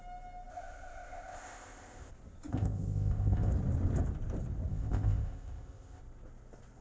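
Seibu 2000 series electric train at a station stop: a steady whine with several overtones stops about a second in. About a second later comes a loud low rumble with a few knocks that lasts about three seconds, then a quieter hum.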